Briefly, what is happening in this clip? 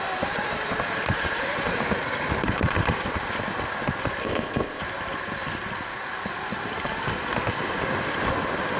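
Electric dirt bike ridden over a bumpy dirt track.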